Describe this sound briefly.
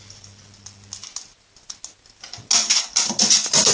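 Light, quick clicking taps from a carrion crow's claws and beak on a board floor as it takes a quail egg and walks off with it.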